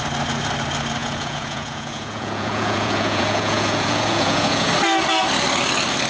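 KAMAZ rally truck's Liebherr diesel engine running as the truck drives past on a wet road, growing louder as it comes closer, with tyre hiss. About four and a half seconds in, a horn gives two short, loud toots.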